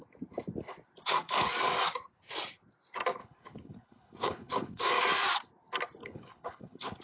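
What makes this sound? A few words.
drill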